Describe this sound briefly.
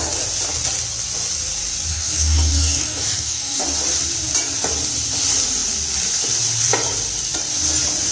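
Chopped baby bitter gourd sizzling in oil in a stainless steel pan as a metal ladle stirs and scrapes it. There are occasional sharp clinks of the ladle against the pan over the steady sizzle.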